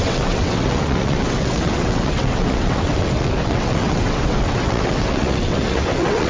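Covered hopper cars of a long freight train rolling past close by: a loud, steady rumble and rattle of steel wheels on the rails.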